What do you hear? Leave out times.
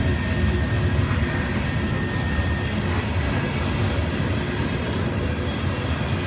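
Loaded coal hopper cars of a freight train rolling past: a steady rumble and clatter of steel wheels on the rails.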